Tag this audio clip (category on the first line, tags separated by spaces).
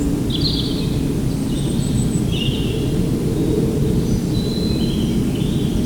Soundscapes > Nature
artistic-intervention Dendrophone nature soundscape